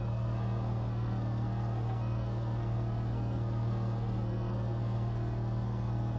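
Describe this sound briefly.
Heavy tow truck's diesel engine running steadily to power its winch, a loud constant drone.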